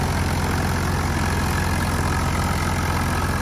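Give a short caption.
Swaraj 855 FE tractor's diesel engine running steadily under load while driving a PTO-powered straw reaper through stubble, the reaper's machinery whirring along with it. The engine note holds even without bogging down.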